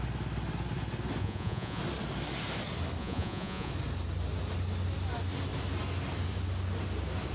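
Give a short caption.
Loud road traffic with a heavy truck passing close, a low engine drone under a rushing noise.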